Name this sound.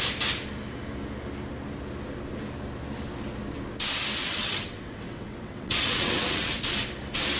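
spray gun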